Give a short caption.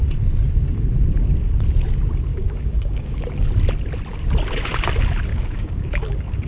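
Water splashing and sloshing in shallow water as a hooked flounder thrashes and is grabbed by hand, over a steady low rumble.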